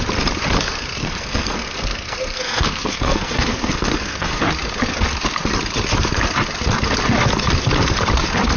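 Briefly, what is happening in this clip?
2021 Giant Reign Advanced Pro 29 full-suspension mountain bike descending a steep dirt singletrack: tyre noise on the trail with frequent knocks and rattles from the bike over bumps, surging louder and quieter with the terrain.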